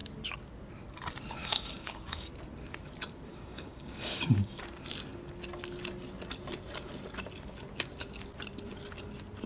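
Small scattered clicks and soft crinkles of food handling: a plastic sauce sachet being squeezed, then fingers tossing French fries in the sauce on a wooden board and picking a bunch up. A faint steady hum runs underneath.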